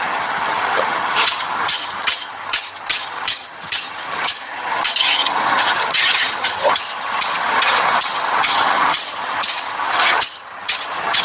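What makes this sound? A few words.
swords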